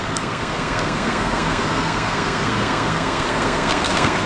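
Steady rushing noise, with a few faint clicks near the start and near the end.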